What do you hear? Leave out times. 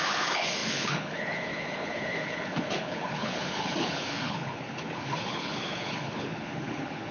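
KiNEDx laboratory robot arm's motors whining up and down in pitch as the arm moves, over a steady machine hum.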